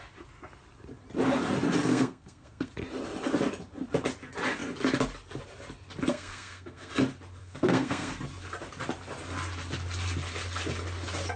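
Hands opening a small cardboard box and lifting out parts sealed in a plastic bag: cardboard flaps scraping and rustling, plastic crinkling, with light knocks. A louder noisy burst lasting about a second comes a second in.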